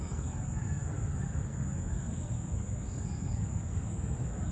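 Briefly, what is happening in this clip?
Dusk insect chorus: a steady high-pitched drone of crickets or similar insects.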